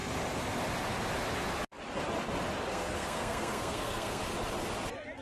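A long string of firecrackers going off, a loud, dense, unbroken crackle of bangs that smothers the speech at the microphone. It breaks off for an instant about one and a half seconds in.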